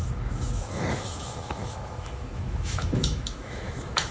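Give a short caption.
Rubber hand brayers rolling split-fountain bands of tacky ink across wood type and an ink slab: scratchy rubbing with many light ticks, over a steady low hum.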